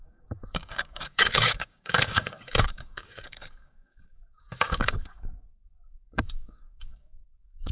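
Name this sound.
branches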